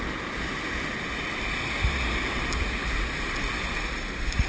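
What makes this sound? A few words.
ocean surf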